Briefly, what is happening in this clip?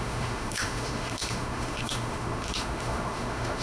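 Close mouth sounds of a person chewing roast lamb.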